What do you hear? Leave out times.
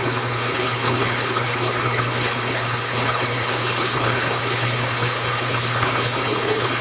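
Taig micro lathe running steadily, its motor and belt-driven spindle humming evenly while the tool turns down a mild steel workpiece.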